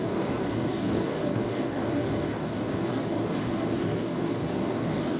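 A jet airliner's turbofan engines running with a steady, loud rumble, heard inside the passenger cabin as the plane moves along the runway.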